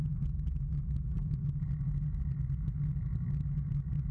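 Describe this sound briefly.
Wind rush and road rumble on a bicycle-mounted action camera while riding: a steady low rumble.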